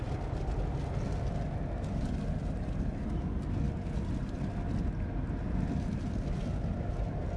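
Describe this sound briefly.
Steady engine and road noise inside a vehicle cruising at highway speed: a continuous low rumble with a faint hum above it.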